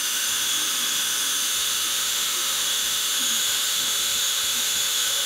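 Electric food processor running steadily, its motor giving a high, even whine as the blade chops a bowlful of greens.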